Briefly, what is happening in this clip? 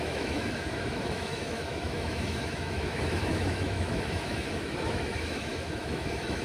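Freight train of covered hopper cars rolling past close by: a steady rumble and clatter of steel wheels on the rails, swelling slightly now and then as cars go by.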